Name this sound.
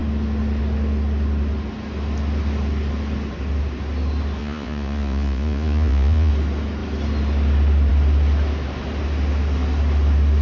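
wind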